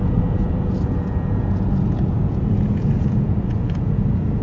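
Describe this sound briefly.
Steady low rumble of a car driving, heard inside the cabin: tyre and engine noise.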